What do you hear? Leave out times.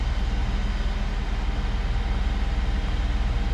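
Crane truck's engine running steadily with a low, even hum.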